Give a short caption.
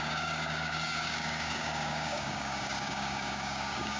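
New Holland 7840 tractor's diesel engine running steadily under load while pulling an 18-disc harrow through dry soil.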